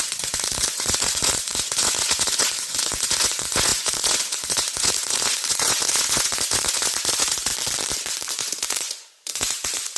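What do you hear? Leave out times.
Top Gun 'Popcorn Snowballs' firework fountain spraying sparks with a dense, continuous crackle and hiss.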